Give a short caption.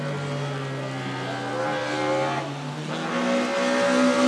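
1987 BMW M3 E30 DTM race car's naturally aspirated four-cylinder engine, running at low revs and sagging slightly.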